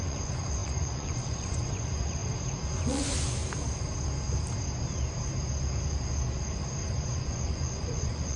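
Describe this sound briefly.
Steady chorus of insects trilling, a high-pitched pulsing drone, over a constant low rumble.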